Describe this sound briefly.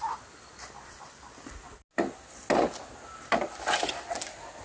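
Long bamboo poles knocking and scraping against one another and the ground as they are dragged and lifted.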